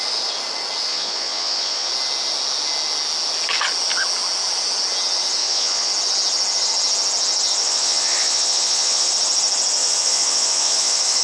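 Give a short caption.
Steady, high-pitched insect chorus in summer, slowly growing louder, with a few brief soft noises now and then.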